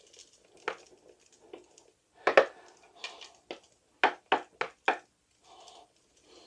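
War World Scenics static grass applicator being shaken and tapped over the layout: irregular sharp taps, with a quick run of four about four to five seconds in, and a faint shaking noise between them.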